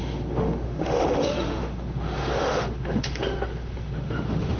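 A person breathing hard, with two long, noisy breaths about a second and a half apart, followed by a few light clicks.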